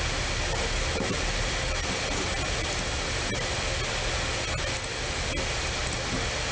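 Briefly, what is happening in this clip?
Steady background hiss, with a few short, faint clicks of a computer mouse scattered through it.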